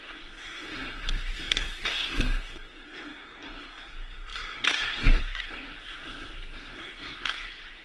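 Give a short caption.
Ice hockey practice sounds from a goalie's point of view: skate blades scraping the ice, with pucks and sticks knocking sharply and irregularly against sticks, boards and goalie pads.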